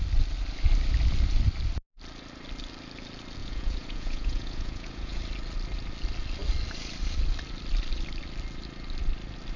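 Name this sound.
frying food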